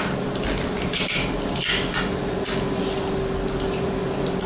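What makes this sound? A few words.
computer keyboard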